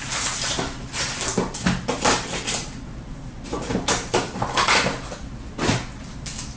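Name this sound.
card packaging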